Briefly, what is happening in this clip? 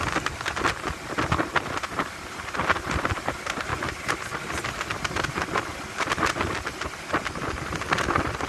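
Wind rushing and buffeting against the microphone of a moving vehicle, over the vehicle's steady road noise and a faint low hum.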